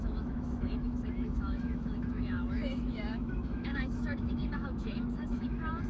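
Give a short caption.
Road and engine noise inside a moving car's cabin: a steady low rumble with a constant hum, with voices talking over it.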